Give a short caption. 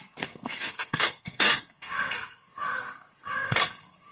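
Crows cawing repeatedly, with a few sharp metal clanks from a ladle and steel wok being handled.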